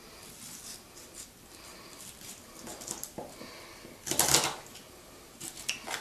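Kitchen knife cutting through raw carp on a wooden cutting board: a few faint scraping cuts, the loudest about four and a half seconds in, then a short cluster of cuts near the end.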